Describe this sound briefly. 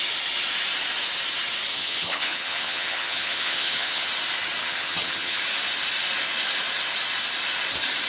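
Laser cutting machine cutting sheet metal: a steady high hiss of the cutting head's gas jet as it pierces and cuts, with a few faint clicks.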